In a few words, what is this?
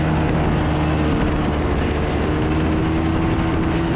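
snowmobile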